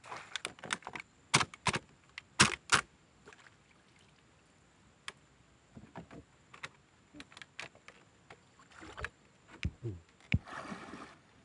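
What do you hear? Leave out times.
Wooden boat loaded with bamboo fish traps being moved through swamp water.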